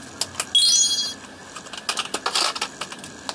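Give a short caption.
Makeup tools being handled.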